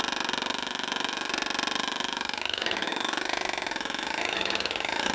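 Homemade U-joint driveshaft demonstration rig running: its motor-driven driveshaft, U-joints and sprockets make a fast, even rattling pulse that stays steady throughout.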